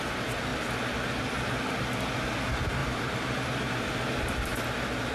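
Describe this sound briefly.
Steady background hiss with a low hum: room noise.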